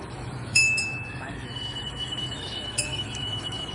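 Turkish ice cream vendor's brass bell struck three times, twice in quick succession about a second in and once more near three seconds, each strike ringing on with a high clear tone.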